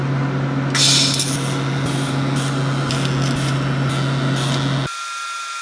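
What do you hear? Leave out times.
TIG welding arc on steel, hissing and crackling over a steady electrical hum from the welder.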